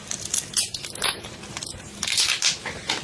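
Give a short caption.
Crackling and tearing of shells as large whole cooked prawns are pulled apart and peeled by hand. It comes as a run of small snaps and rustling bursts, with several louder bursts.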